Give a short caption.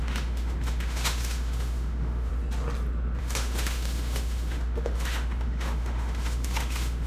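Silver foil trading-card pack wrappers crinkling as they are handled, with many short, sharp crackles over a steady low hum.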